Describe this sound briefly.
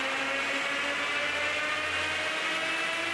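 Mercedes-Benz Actros 2646's V6 diesel engine and drivetrain pulling under full load against a chassis dynamometer's eddy-current brakes during a baseline power run.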